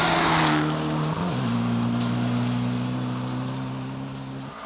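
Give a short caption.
Rally car engines driven hard on a gravel forest stage, the revs climbing and dropping in steps as gears are changed.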